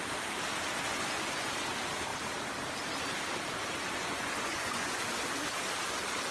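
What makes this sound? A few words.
river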